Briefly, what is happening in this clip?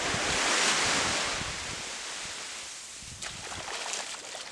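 Small surf washing up onto a sandy beach, the rush swelling and fading with each wave.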